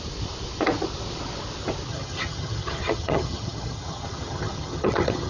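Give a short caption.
Sparse sharp clicks and taps of plastic canopy fittings being handled: a canopy pole's ball connector worked in its deck hub on a plastic kayak.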